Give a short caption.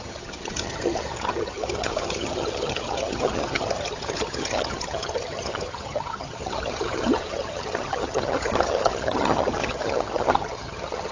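Seawater lapping and sloshing against shoreline rocks, with scattered clicks and knocks of fishing tackle being handled.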